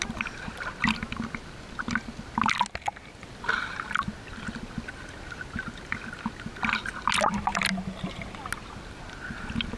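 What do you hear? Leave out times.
Water sounds of snorkelling.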